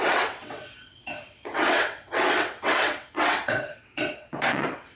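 Kitchen knife chopping fresh parsley on a cutting board, about two crunchy strokes a second.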